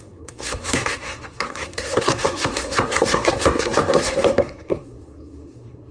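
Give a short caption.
Wooden spoon beating margarine and sugar in a mixing bowl, creaming them: rapid, repeated knocks and scrapes of the spoon against the bowl.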